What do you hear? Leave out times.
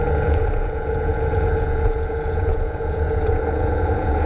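BMW K1600 GTL's inline-six engine running steadily at road speed, its pitch drifting gently up and down with the throttle through the curves, over a low rumble of wind and road noise.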